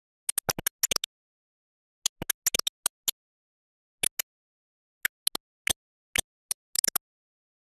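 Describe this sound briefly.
Irregular short bursts of crackling noise cut off by dead silence between them: a glitching sound track that keeps dropping out.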